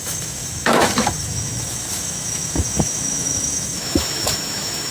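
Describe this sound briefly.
Wood being chopped with a blade: single sharp blows at irregular intervals.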